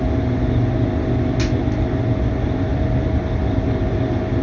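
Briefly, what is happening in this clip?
Inside a passenger train carriage.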